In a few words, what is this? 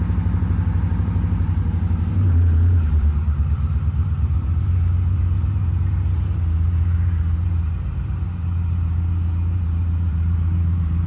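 pickup truck engine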